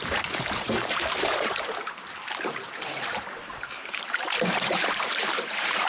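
Water lapping and slapping against a bass boat's hull, with scattered clicks and knocks of a landing net and fishing rod being handled on the deck as a hooked fish is played; one sharp knock about four and a half seconds in.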